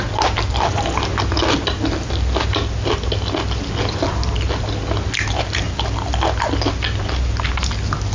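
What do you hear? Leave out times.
A person chewing and crunching food close to the microphone, with sharp crisp bites and wet mouth clicks.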